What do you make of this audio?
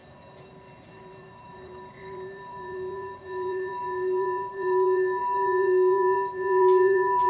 Sound effects > Objects / House appliances
tibetan bowl / cuenco tibetano
cuenco tibetano, grabado con rode nt5 y sounddevices mixpre6 ------------------------------------------------------------------------------------------------------------- tibetan bowl, recorded with rode nt5 and sounddevices mixpre6
cuenco-tibetano, tibetan, cuenco, meditation, frecuencias, drone, tibetan-bowl, bowl